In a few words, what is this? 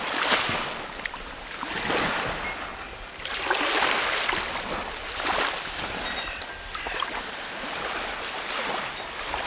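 sea waves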